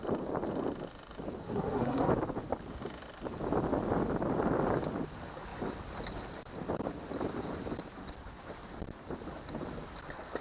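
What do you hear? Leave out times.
Wind buffeting the microphone of a motorboat under way, over the running outboard motor and water rushing past the hull.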